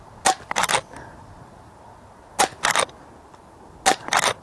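Umarex Zelos .22 regulated pre-charged pneumatic air rifle firing three shots about one and a half to two seconds apart. Each sharp crack is followed about a third of a second later by a shorter, duller second report.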